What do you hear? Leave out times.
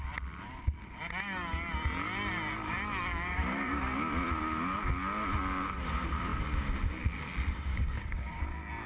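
Motocross bike engine revving hard, its pitch climbing and falling over and over as the rider works the throttle and shifts through the gears.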